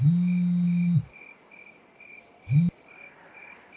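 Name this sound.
cricket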